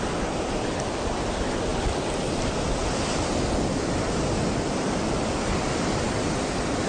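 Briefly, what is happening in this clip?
Ocean surf breaking and washing up the sand in a continuous loud rush, with wind buffeting the microphone.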